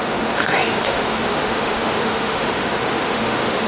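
Steady hiss of background recording noise, with two faint, brief sounds about half a second to a second in.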